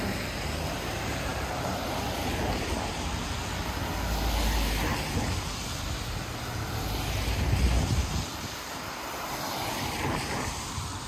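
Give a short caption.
City street traffic noise: vehicles passing one after another, each swelling and fading.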